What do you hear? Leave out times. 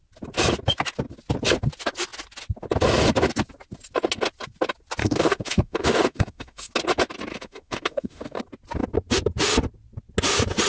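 Drill boring a hole through the car body's sheet metal for a seat-belt eye-bolt mount, run in short, irregular bursts with pauses between.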